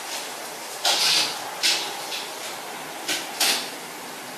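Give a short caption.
Hands patting and pressing a wet paper sheet mask onto the face and neck: a few short, soft pats and rustles, about five in all, over faint room hiss.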